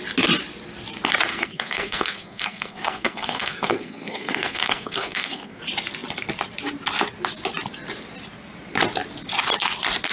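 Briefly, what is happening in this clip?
Trading cards and thin plastic card sleeves and holders crinkling and clicking in gloved hands, in short irregular bursts.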